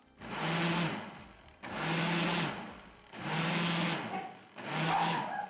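Household blender run in pulses of about a second, four times with short pauses between, its motor churning grated bar soap and water into a thick foam.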